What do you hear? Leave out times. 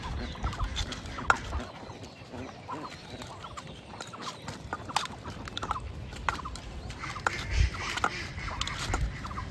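Hands washing in a metal bowl at the water's edge: small splashes and scattered clinks and taps.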